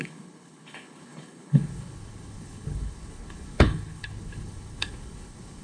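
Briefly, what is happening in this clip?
Handling noise of a Harley-Davidson Sportster CV carburetor and a screwdriver.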